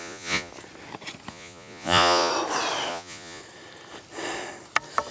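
Gloved hands digging and scraping through loose soil and dry leaf mulch to pull up sweet potatoes, with irregular rustling and a few sharp clicks near the end. A loud breath rushes into the lapel microphone about one and a half seconds in.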